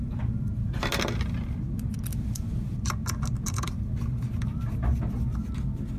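Small metallic clicks and short scrapes of a hand screwdriver seating in and turning the tiny screws of a RED Epic-X camera's lens mount, with one sharp metal click about half a second in.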